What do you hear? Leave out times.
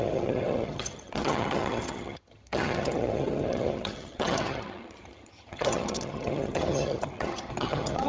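Skateboard wheels rolling on a wooden mini ramp, with sharp clacks and thuds of the board popping and landing, over several separate runs that break off abruptly.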